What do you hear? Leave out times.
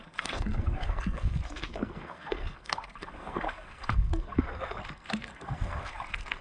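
Kayak paddling: the paddle dipping and water splashing and trickling in many short irregular splashes, with gusts of wind rumbling on the microphone now and then.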